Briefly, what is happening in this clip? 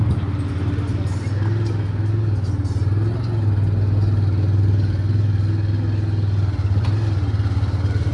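Motorcycle engine running steadily at low road speed, heard close up from the pillion seat, with a constant low hum and road noise.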